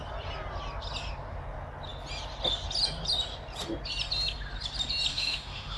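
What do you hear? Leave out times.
Many birds chirping and calling in dawn chorus, short chirps and trills on and off, over a low steady rumble.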